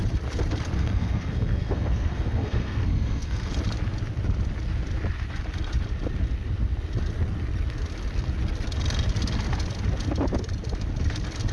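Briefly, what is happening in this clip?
A mountain bike descending a dirt singletrack at speed: heavy wind buffeting on the camera microphone and steady tyre rumble on the dirt, with scattered rattles and clatter from the bike over bumps.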